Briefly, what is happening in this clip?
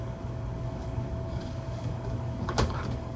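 Commercial kitchen background: a steady equipment hum with a constant mid-pitched tone.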